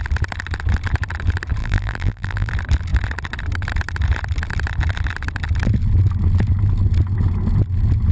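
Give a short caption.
Wind buffeting and rumble on a GoPro mounted on a mountain bike riding down a dirt flow track, with the bike rattling and clattering over the bumps of the trail.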